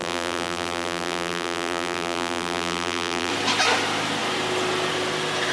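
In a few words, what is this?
car engine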